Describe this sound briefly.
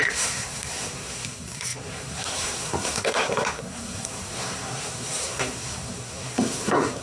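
Objects being handled: a few scattered knocks and rubbing sounds over a low steady hum.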